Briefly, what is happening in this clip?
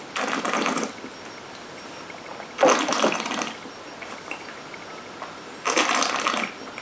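Mouth and breath sounds of a taster working a sip of gin.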